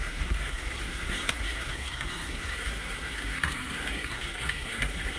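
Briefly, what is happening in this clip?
Shallow stony burn running: a faint, steady rush of water over stones, with a few faint ticks.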